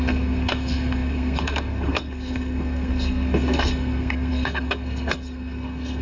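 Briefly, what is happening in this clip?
Metal clicks and clinks of an open-end wrench being worked on a fuel line nut to snug it tight: a dozen or so sharp, uneven ticks.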